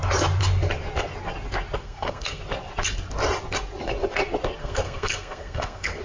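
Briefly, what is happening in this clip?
Close-up eating by hand: fingers squishing and mixing rice with curry on a plate, with wet chewing and lip smacks as a steady run of small irregular clicks.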